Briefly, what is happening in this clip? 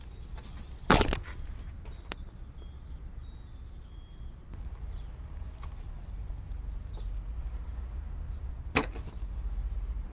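Small taps and rubbing of hand tools and leather on a wooden workbench.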